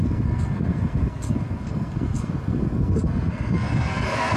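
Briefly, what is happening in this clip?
Wind buffeting the microphone in low, irregular gusts.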